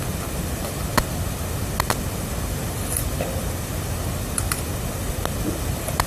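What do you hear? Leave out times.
About a dozen sharp, irregular clicks and ticks from handling a small piece of sticky tape with the fingers, over a faint room hiss.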